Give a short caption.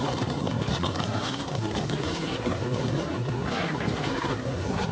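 Wind buffeting the microphone of a moving motorcycle, with the motorcycle's engine and road noise running underneath.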